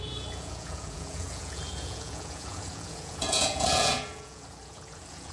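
Thick masala curry with liver bubbling as it simmers in a pan. A brief loud burst of noise comes about three seconds in.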